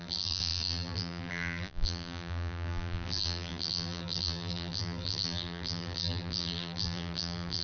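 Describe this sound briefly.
Chipmunk calls, high and sharp: a longer call.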